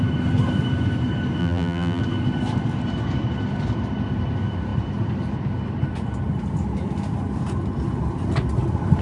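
Steady low hum and air noise inside a parked Boeing 737 MAX 9 cabin during boarding, with a faint high whine over it and a few light clicks near the end.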